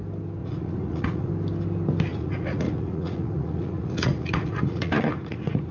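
A knife and a handheld spiralizer working a carrot: scattered crunches and clicks as the stuck carrot end is cut free, the loudest a little after four and a half seconds in. A steady low hum runs underneath.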